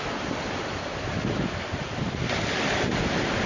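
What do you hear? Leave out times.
Ocean surf breaking and washing against the rocks of a jetty, a steady rushing wash with wind on the microphone. A few short voice calls cut through it.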